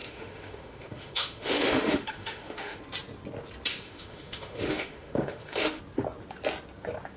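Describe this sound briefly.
Close-miked eating sounds from a bowl of soup.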